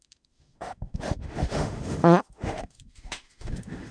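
A long, raspy fart picked up close on a microphone, lasting about a second and a half with a short pitched note near its end, followed by a few shorter sputters.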